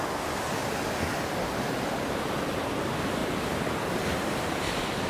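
Ocean surf breaking and washing up the beach: a steady rushing noise.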